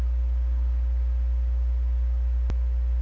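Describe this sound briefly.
Steady low electrical hum with thin overtones, typical of mains hum picked up in a recording setup.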